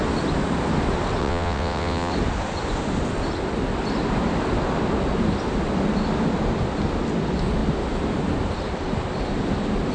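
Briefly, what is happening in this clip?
City street traffic noise: a steady rumble of passing vehicles, with wind on the microphone.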